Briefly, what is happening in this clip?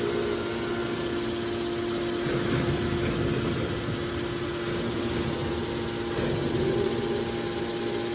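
Electric-hydraulic power unit of a scrap-metal baler running with a steady hum, its low rumble swelling at times as the press works, with a couple of sharp metallic knocks.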